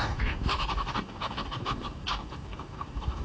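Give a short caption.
Quick, breathy panting: a fast run of short puffs that thins out.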